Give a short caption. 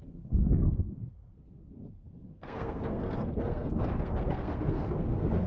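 Strong wind buffeting the microphone.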